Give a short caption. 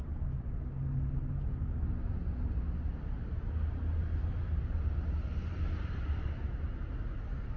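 City street traffic: a steady rumble of cars passing on the avenue.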